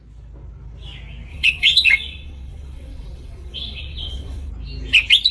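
Red-whiskered bulbul singing: two short phrases of quick, loud notes about three and a half seconds apart, each led in by softer notes.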